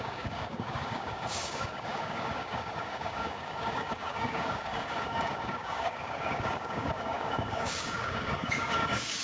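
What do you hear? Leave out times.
Class 66 diesel-electric locomotive, its EMD two-stroke V12 engine running, drawing a freight train of open box wagons in and past, with steady wheel squeal.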